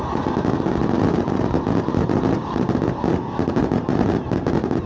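Fireworks going off in a dense barrage: rapid, irregular pops and crackles with no break.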